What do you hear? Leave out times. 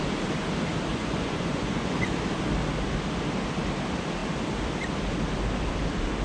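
Steady rushing of a small stream's water running past.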